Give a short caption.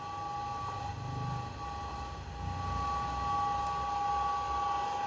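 Sony FX-402A radio-TV-cassette set's speaker.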